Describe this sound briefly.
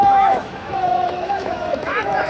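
Several voices shouting and calling out across an outdoor football pitch, with long drawn-out calls overlapping one another.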